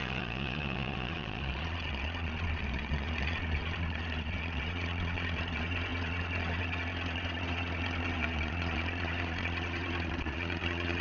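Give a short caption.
Diesel engines of vintage Fortschritt tractors pulling ploughs, running steadily under load as a low, even hum.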